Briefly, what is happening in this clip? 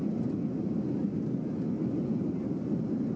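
Airbus A320 cabin noise in flight, heard from a window seat over the wing: the engines and the airflow make a steady, even low rumble.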